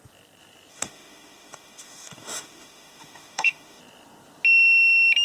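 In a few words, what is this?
battery charger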